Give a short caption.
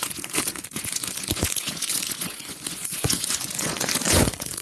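A plastic toy packet being crinkled and torn open by hand close to the microphone, a dense crackling and rustling that goes on throughout.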